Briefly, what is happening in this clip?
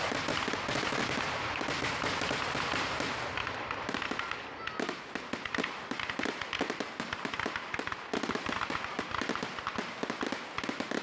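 Fireworks finale.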